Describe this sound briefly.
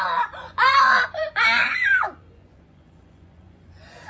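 A young child's high-pitched squeals: three short excited bursts.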